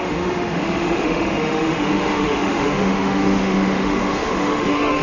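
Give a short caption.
Delhi Metro train pulling into an underground station platform: a steady rumble with a low hum, growing slowly louder as the carriages run past and slow down.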